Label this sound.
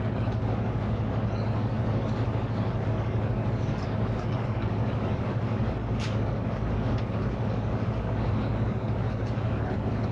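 machine hum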